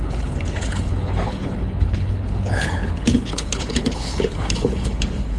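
A few light clicks and knocks of fishing gear and the landing net being handled in an aluminium boat, about three seconds in, over a steady low rumble.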